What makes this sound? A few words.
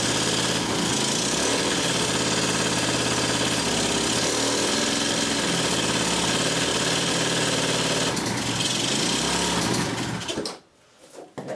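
scooter engine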